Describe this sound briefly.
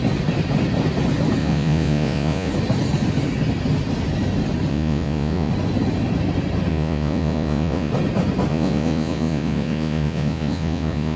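CSX freight train of tank cars rolling past, steel wheels clicking over rail joints in a steady, rhythmic clatter over a continuous rumble.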